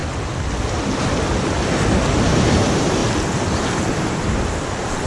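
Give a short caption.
Surf washing and breaking against the jetty's rocks, mixed with wind buffeting the microphone.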